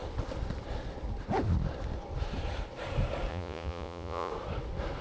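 Gusty wind buffeting the action camera's microphone: a low rumble that swells and drops with each gust.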